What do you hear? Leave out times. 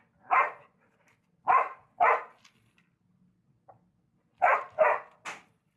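A dog barking repeatedly: short barks, often two or three in quick succession.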